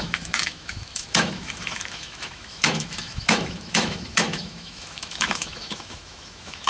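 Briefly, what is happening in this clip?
Cleaver chopping through a whole suckling pig's breastbone and ribs on a wooden table.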